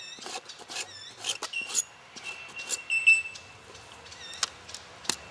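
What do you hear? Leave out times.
Birds chirping with short, repeated high notes, over sharp clicks and scrapes of paint being worked across a board.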